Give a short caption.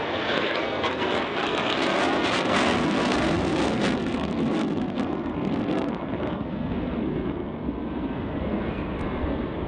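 Saab JS37 Viggen's Volvo RM8 turbofan: loud, continuous jet noise as the aircraft passes overhead.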